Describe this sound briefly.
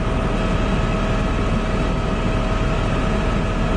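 Helicopter in cruise flight heard from inside the cabin: a loud, steady drone of engine and rotor with a constant whine over it.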